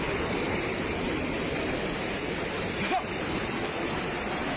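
Steady loud rushing rumble of a mine waste heap sliding as a landslide into a flooded pit and churning up a surge of water. A short cry cuts through about three seconds in.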